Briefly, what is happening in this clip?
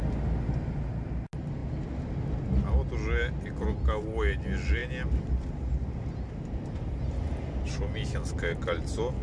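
Steady low drone of a truck's engine and tyres on the highway, heard inside the cab.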